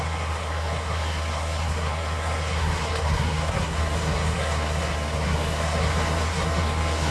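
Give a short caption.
New Holland T7060 tractor's six-cylinder diesel engine running steadily under ploughing load, growing louder as the tractor approaches.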